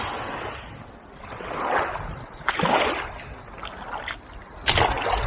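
Small waves washing over a sandy shoreline, with sharp splashes in the shallows about two and a half and four and a half seconds in, the later one the loudest, as a released gilthead sea bream thrashes at the surface.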